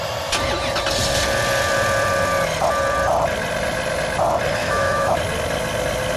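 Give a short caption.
Huina 1593 RC excavator's electric motors whining in steady tones as the boom, bucket and cab move. The pitch shifts as each motion starts and stops, with short rising and falling glides now and then.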